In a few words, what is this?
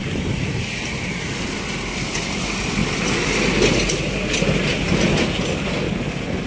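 vehicle engine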